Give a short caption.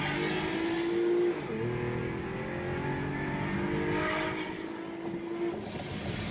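2013 Chevrolet Camaro's engine accelerating hard, heard from inside the cabin.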